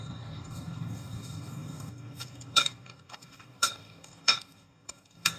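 Metal spoon stirring chicken in a thick yogurt marinade in a glass bowl, with four sharp clinks of the spoon against the glass in the second half.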